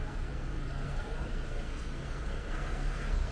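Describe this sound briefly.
Town-street traffic.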